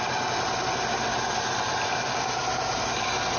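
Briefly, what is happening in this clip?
Bench belt sander running with a steady motor hum while a glued-up blank of stacked oak boards with Corian and brass spacers is pressed flat against the abrasive belt. It starts abruptly.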